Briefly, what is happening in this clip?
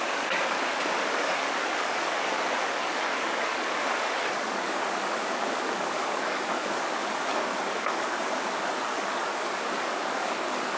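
A fast-flowing river rushing over rocks, a steady even hiss.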